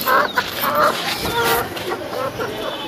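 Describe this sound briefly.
Domestic hens clucking in a run of short, repeated calls.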